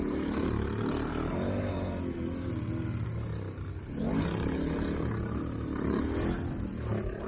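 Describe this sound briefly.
Two dual-sport motorcycle engines running on a dirt trail, their pitch rising and falling as the riders work the throttle.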